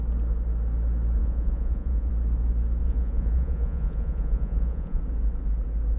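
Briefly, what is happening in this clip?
Daihatsu Copen convertible on the move, heard from inside the car: steady low road and engine rumble at cruising speed.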